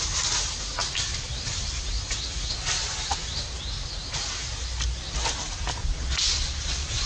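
Outdoor forest ambience: a steady high hiss over a low rumble, with scattered short chirps and clicks, and one sharp snap about three-quarters of the way through.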